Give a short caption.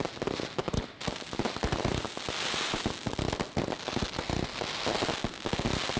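Fireworks going off in quick succession: a dense run of bangs and pops.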